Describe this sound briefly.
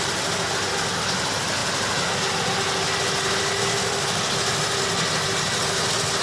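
Claas Lexion 760 TerraTrac combine harvester running under load while harvesting peas: a steady mechanical din of engine and threshing machinery.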